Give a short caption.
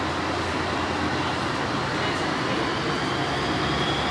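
Steady running noise of a KiHa 40 diesel railcar heard from inside the car: engine and wheels rumbling on the rails.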